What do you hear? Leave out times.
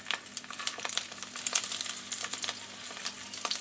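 Shell-on tiger prawn tail searing in hot oil in an iron pan: a steady sizzle with a dense run of crackling pops.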